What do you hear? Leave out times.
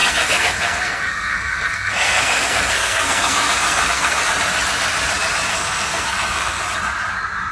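1:14 scale radio-controlled Mercedes Zetros truck driving on paving stones, its drive whining higher and lower as its speed changes. It goes quiet briefly a few times as the truck stops.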